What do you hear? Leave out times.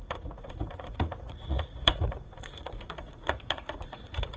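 Small screwdriver turning screws into the sheet-metal case of a car video entertainment unit: a run of irregular light clicks and taps of metal on metal, with a few louder knocks.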